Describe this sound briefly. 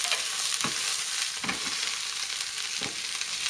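Cabbage and onion sizzling in a frying pan over high heat while being stirred with chopsticks, with a few short knocks from the stirring.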